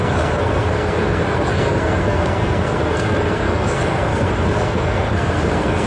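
Steady low rumble inside a car's cabin, with a few faint crinkles as a sandwich wrapper is handled.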